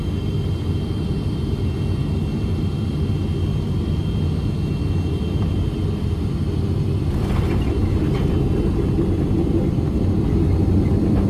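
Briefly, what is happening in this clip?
Boeing 777-300ER landing, heard from the cabin.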